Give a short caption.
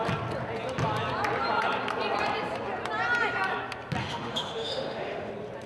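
A basketball bouncing on a hardwood gym floor.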